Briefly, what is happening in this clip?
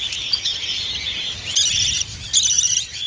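Budgerigars chirping at the nest.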